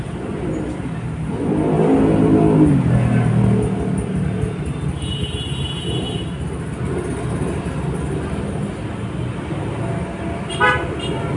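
Road traffic noise, with a motor vehicle passing about one and a half seconds in and a short, high horn toot near the middle.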